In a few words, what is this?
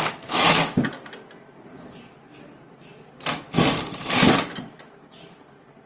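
knitting machine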